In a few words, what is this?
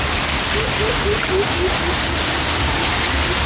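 insect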